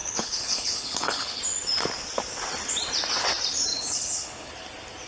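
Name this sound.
songbird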